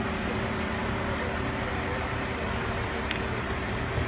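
Steady low rumble of an engine or machinery running, with a faint steady hum and a single click a little over three seconds in.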